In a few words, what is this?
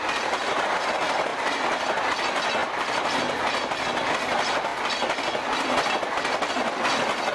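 passenger train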